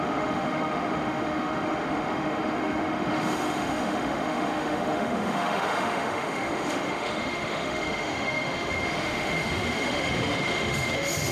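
JR 205 series 5000-subseries electric train starting off from the platform. A hiss comes in about three and a half seconds in, and near the end a rising motor whine grows louder as the train gathers speed.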